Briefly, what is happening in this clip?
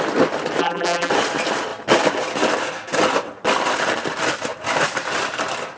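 Aluminium foil crinkling and crackling as hands fold and crimp it tightly around a rack of pork spare ribs, in uneven stretches with brief pauses.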